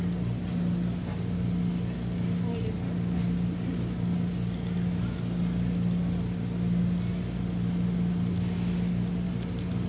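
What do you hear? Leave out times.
Fully automatic coffee machine running with a steady hum while dispensing a long espresso.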